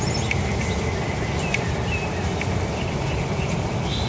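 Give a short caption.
A cat lapping water from a tub.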